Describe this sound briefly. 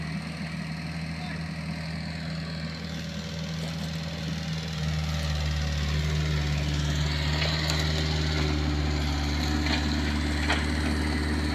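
Kobelco mini excavator's diesel engine running steadily.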